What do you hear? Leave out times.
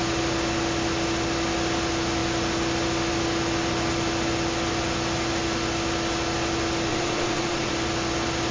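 Steady electrical hum and hiss with no other sound: a mid-pitched hum with fainter higher tones over an even hiss, unchanging. It is the noise of a recording that carries no audio of the game.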